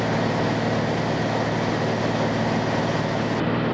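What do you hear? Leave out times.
Steady drone of a light high-wing airplane's engine and propeller, heard from inside the cabin. The sound shifts abruptly a few times where the recording is cut.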